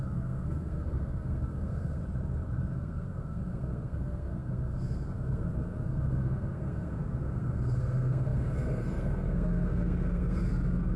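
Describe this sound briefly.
Steady low rumble of a car's idling engine, heard inside the cabin of the stopped car, with traffic passing outside.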